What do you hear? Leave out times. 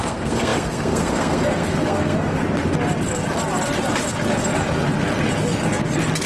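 San Francisco cable car running along its track: a loud, steady rumble with a low hum and many small clicks and rattles, with passengers' voices in the background.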